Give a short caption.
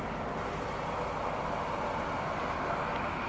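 Boeing 737-700's CFM56 turbofan engines running at taxi power, a steady rushing jet noise.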